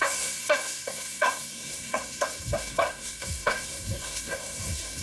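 Minced garlic sizzling in hot olive oil in a metal frying pan, with a spoon stirring and knocking against the pan in irregular strokes, each knock ringing briefly.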